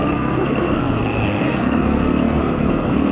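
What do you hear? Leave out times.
Dirt bike engine running under load on a rough trail, its pitch rising and falling as the throttle opens and closes.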